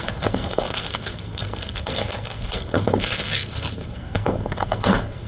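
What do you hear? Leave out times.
Plastic shrink wrap being torn and crinkled off a cardboard trading-card box: a run of irregular crackles and rustles.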